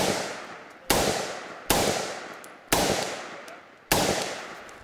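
Five single rifle shots from a short-barrelled Sig Rattler in .300 Blackout, fired at an unhurried pace about one a second, each shot echoing and trailing off before the next.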